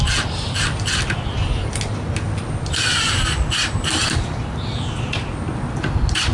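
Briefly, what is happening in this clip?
Sharp clicks and knocks of a wooden birdhouse being handled and fitted onto a wooden post, with a crow cawing in the background.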